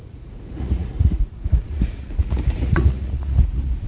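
Handling and movement noise: low, irregular thumps and rustle as metal regulator parts are lifted out and carried off by hand, with a light click about three seconds in.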